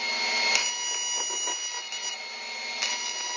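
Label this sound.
torch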